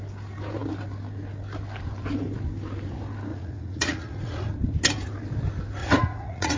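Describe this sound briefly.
Long metal spatula stirring milk in a large aluminium kadhai as it is reduced to khoya.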